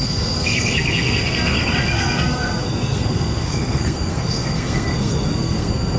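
Outdoor nature ambience: a steady low background rumble with a continuous high insect tone, a rapid pulsing insect trill about half a second in, and a few short bird chirps.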